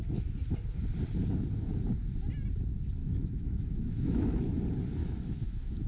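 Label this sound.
wind noise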